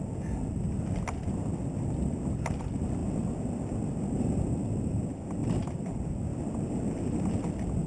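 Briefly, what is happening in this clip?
Mountain bike riding fast over a rough dirt trail, picked up close to the bike: a steady rumble of tyres on dirt mixed with wind buffeting the microphone, with a few sharp clicks and rattles from stones and the bike.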